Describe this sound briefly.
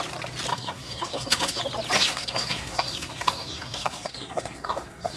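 Baby chicks peeping continuously in rapid, high, falling cheeps, with hens clucking under them.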